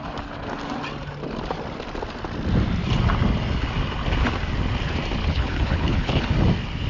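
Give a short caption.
Electric mountain bike rolling along a dirt singletrack, with wind rushing over the microphone, tyre noise on the dirt, and scattered clicks and rattles from the bike over bumps.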